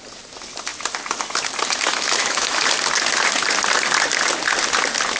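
Audience applauding, the clapping starting about a second in and swelling louder.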